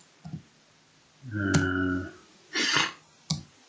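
A few scattered keystrokes on a computer keyboard while typing code, with a short low hum about halfway through and a breathy noise just after.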